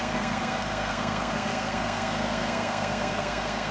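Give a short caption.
Goodman air-conditioning condensing unit running steadily: the compressor and outdoor fan make a constant drone with a few steady tones in it. The unit is running while its refrigerant charge is checked by superheat and subcooling, a system that turned out to be low on refrigerant.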